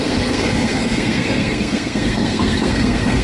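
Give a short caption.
Freight train of hopper cars and double-stack container well cars rolling past.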